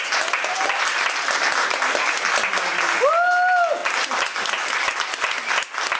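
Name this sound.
audience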